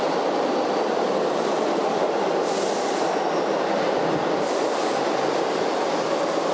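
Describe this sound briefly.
Keihan 8000 series limited express electric train running through an underground station at speed without stopping: a loud, steady running noise of wheels on rails and rushing air.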